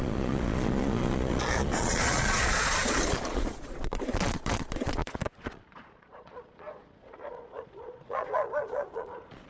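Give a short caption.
Motorcycle ridden at speed with heavy wind and engine noise.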